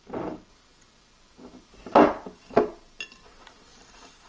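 Two sharp taps about half a second apart, the first much louder, followed by faint crackling.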